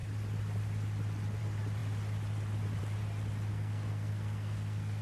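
Tour boat's engine running with a steady low drone, over the rush of water churning in the boat's wake.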